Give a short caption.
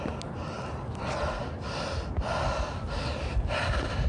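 A man breathing hard from the effort of climbing rock.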